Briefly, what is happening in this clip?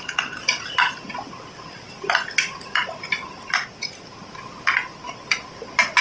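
Canned fish in tomato sauce hitting hot oil in an aluminium mess tin on a portable gas stove and sizzling, starting suddenly and slowly dying down.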